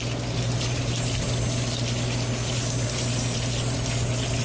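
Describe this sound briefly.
Twin polished-top basalt column fountain: water bubbling up out of the column tops and trickling down onto river rock, a steady splashing trickle over a low steady hum.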